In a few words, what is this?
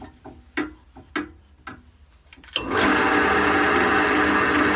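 drill press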